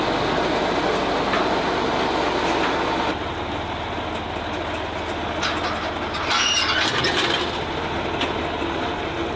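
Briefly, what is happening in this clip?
John Deere farm tractor engine running steadily while its bale-grab attachment picks up and carries a small square bale.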